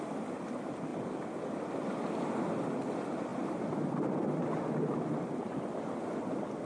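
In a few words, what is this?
waves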